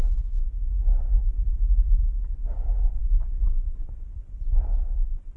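A cat breathing heavily right at the microphone: four noisy breaths, one to two seconds apart, over a constant low rumble.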